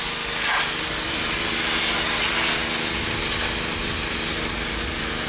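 Gas pressure washer (3,300 PSI, 2.4 gallons a minute) running steadily under load, its small engine humming under the hiss of the high-pressure water jet blasting mud off the side-by-side's body.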